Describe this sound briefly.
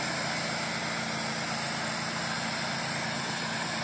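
Hot-water high-pressure washer of a boat decontamination unit running steadily, its engine note under the hiss of the spray as the wand blasts the hull and trailer to kill zebra mussels.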